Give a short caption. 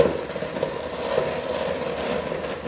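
Electric hand mixer running steadily, its beaters churning stiff spiced cookie dough as flour is worked into the butter and sugar.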